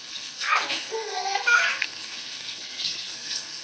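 Shower running, a steady hiss of spray behind a frosted shower door. A person's voice cries out from about a second in, with its pitch rising and falling.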